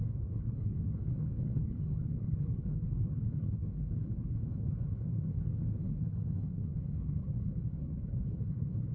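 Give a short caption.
Boeing 737-800's CFM56 jet engines at takeoff thrust with the runway rumble of the takeoff roll, heard inside the cabin: a loud, steady, deep rumble.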